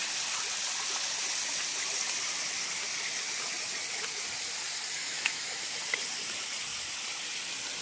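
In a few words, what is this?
water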